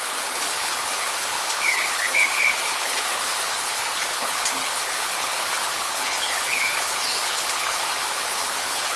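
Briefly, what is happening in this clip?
Steady rain falling, an even hiss.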